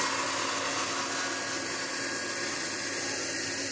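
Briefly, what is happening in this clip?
Hair dryer running: a steady rush of air over a low motor hum.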